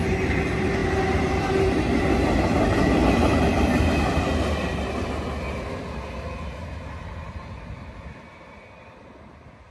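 Empty freight cars of a passing train rolling by on the rails, the wheel and car noise loudest around the middle of the first half, then fading steadily as the end of the train moves off down the track.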